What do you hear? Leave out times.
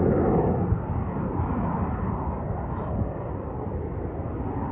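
Aircraft engine noise from a plane flying over, steady and loud, swelling and easing in loudness several times.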